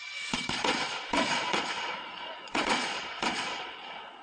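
Fireworks display: about eight sharp bangs of bursting shells at uneven intervals, some in quick pairs, over a continuous hiss and crackle of burning effects.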